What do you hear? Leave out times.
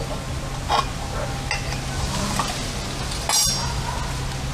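Kitchen knife and serving platter clinking while a lemon is cut and placed: a scatter of about eight sharp clinks and taps.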